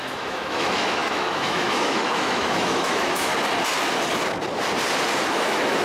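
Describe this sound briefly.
New York City Subway R160 train pulling into the station alongside the platform.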